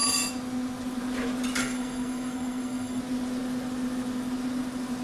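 Steady electric hum from a kitchen appliance, with a silicone spatula scraping and tapping in a nonstick frying pan of beef teriyaki in the first half-second and again about two seconds in.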